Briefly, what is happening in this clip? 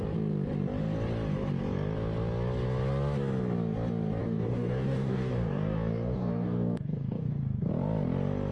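Motorcycle engines being ridden under way, their pitch climbing and falling again and again as the throttle is worked through the gears.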